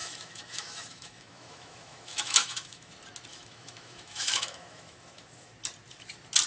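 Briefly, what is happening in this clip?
Tennis string being woven by hand through the main strings of a racket clamped in a stringing machine.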